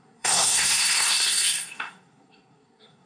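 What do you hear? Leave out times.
A sharp bang.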